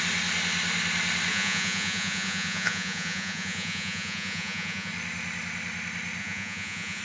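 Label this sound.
car engine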